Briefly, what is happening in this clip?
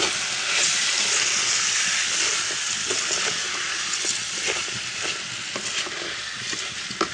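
Linguiça sausage and raw rice frying in hot fat in an aluminium pot on a wood-fired stove.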